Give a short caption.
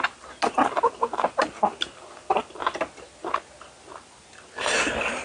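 Someone eating: faint chewing and light clicks of a metal spoon in a bowl of soup.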